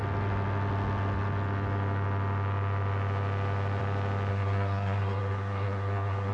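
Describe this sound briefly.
Paramotor engine and propeller running at a steady cruising throttle, one constant droning tone.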